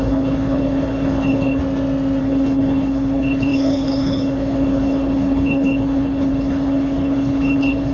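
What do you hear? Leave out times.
Engine of a ride-on, hydraulic-drive miniature locomotive running steadily.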